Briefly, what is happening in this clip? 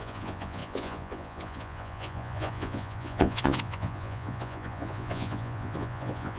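Goats' hooves clattering on a wooden deck as they scuffle.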